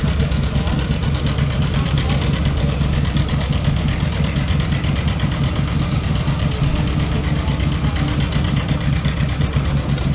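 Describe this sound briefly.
Small narrow-gauge diesel locomotive engine running with a steady knocking beat. The beat grows clearer as the locomotive comes closer.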